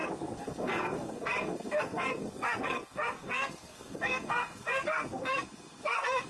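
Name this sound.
dog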